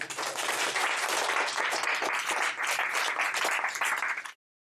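Audience applauding, many hands clapping densely, cut off abruptly about four and a half seconds in.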